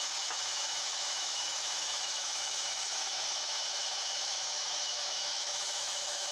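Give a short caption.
Large band saw mill running steadily: a loud, even hiss with a thin high whistle through it and no change in load.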